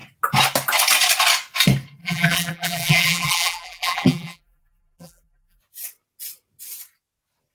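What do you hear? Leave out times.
Sharp purple colouring pencil scratching on stamped cardstock close to the microphone.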